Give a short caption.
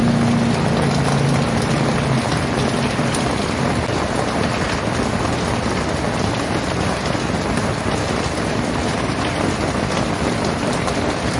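Very heavy rain pouring steadily, a dense even hiss with no thunder.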